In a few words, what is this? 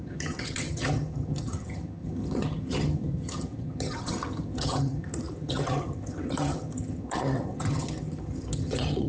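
slime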